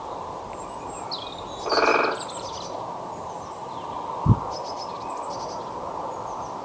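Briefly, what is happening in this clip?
Great spotted woodpecker drumming on a tree trunk.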